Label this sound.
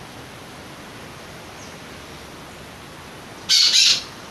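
bird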